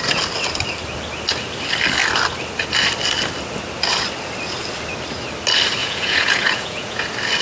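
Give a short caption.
Garden rake scraping and dragging crushed granite over a gravel base in repeated short strokes, with birds chirping in the background.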